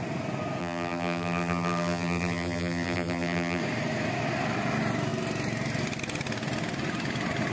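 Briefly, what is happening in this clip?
Small gasoline go-kart engines running as several karts drive around the track, a steady buzzing drone.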